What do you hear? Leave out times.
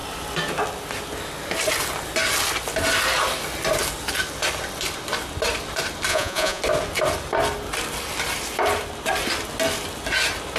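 Egg whites being scrambled in a nonstick frying pan: a spatula scraping and tapping across the pan in quick, irregular strokes, over a faint sizzle of the eggs cooking.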